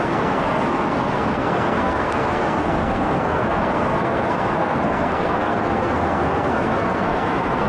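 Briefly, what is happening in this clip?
Twin jet engines of a Boeing 737 at takeoff power through the takeoff roll, lift-off and climb-out: a steady, unbroken rushing noise.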